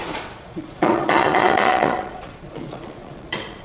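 Hammer tapping on the wooden chair parts: a quick run of four ringing blows a little over a second in, then a single blow near the end.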